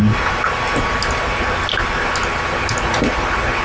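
Computer mouse clicking: several faint, separate clicks spread over a few seconds, over a steady faint hum.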